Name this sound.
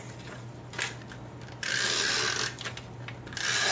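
tape runner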